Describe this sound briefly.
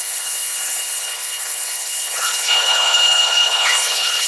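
Table saw running with a high steady whine while thin wooden strips are ripped.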